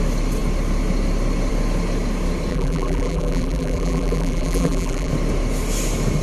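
Truck engine running steadily at low speed, a continuous low drone.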